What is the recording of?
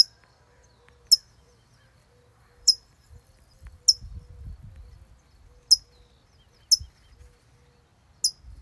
Soundscapes > Nature
Towee in the morning and sheep